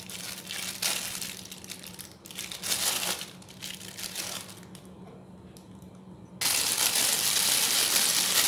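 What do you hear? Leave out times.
Disposable plastic piping bag crinkling and rustling as it is handled, in irregular bursts.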